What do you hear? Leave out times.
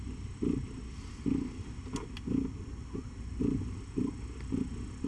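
Mother cat purring while nursing her newborn kittens.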